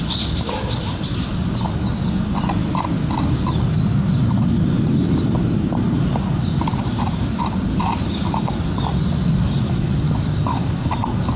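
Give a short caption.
Golden retriever puppy gnawing on a dog bone: irregular short clicks and scrapes of teeth on the bone, in loose runs, over a low rumble of chewing.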